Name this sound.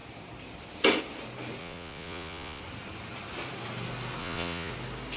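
vehicle engine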